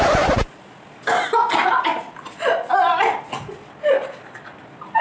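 A sudden loud burst of rushing noise, under a second long. After it a girl coughs and sputters in short fits, as if choking on a fizzy drink, mixed with laughter.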